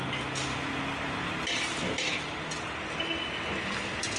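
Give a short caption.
Street ambience: a steady low engine hum from traffic, with a few faint clicks.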